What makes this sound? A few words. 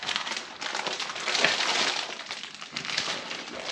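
plastic packaging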